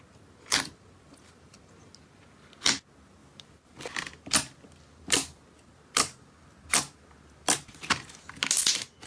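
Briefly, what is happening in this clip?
Hands pressing, stretching and squeezing slime.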